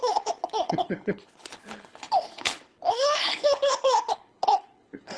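A baby laughing hard in several long bouts, set off by paper being torn in front of it, with the short rasp of tearing paper between and under the laughs.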